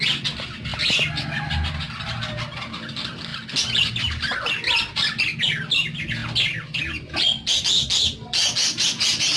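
Caged parakeets chirping and squawking in quick, sharp calls, coming faster and louder over the last few seconds.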